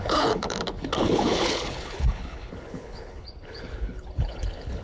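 A musky thrashing at the surface beside the boat as it is being netted, splashing hard for about the first second and a half, then quieter sloshing.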